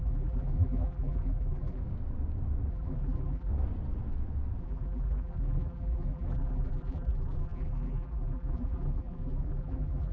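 VDL Futura coach driving, heard from the driver's seat: a steady low rumble of engine and road noise, with a few light clicks in the second half.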